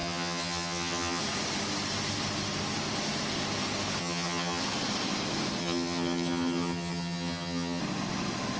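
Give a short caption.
Heavy diesel engine of a large self-propelled grassland machine running steadily at working speed.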